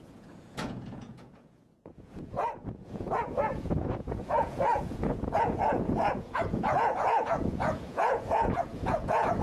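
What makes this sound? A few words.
dog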